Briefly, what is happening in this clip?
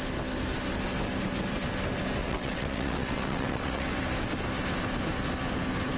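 Mini jet boat's engine running at a steady throttle under way: a constant drone over a steady rush of noise, with no change in speed.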